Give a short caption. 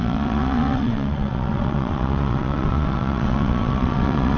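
2022 Honda CB500F's parallel-twin engine accelerating hard through the gears.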